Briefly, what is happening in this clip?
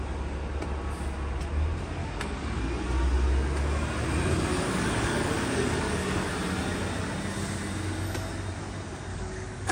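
A heavy vehicle's steady low rumble.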